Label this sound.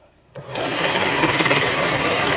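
serger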